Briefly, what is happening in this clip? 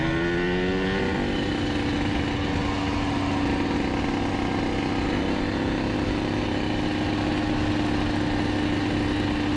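Two-stroke motorcycle engines running on the move.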